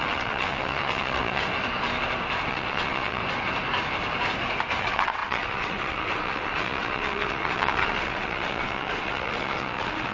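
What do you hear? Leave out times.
Toffee cutting-and-wrapping machine running with a steady, dense mechanical clatter.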